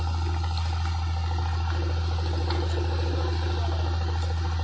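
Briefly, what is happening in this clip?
Small fishing boat's engine running steadily at cruising speed, a constant low drone over the rushing water of the boat's wake.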